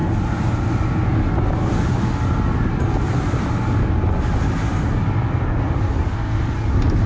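A fishing boat running fast: steady engine noise mixed with rushing water from the hull and wake, and wind buffeting the microphone.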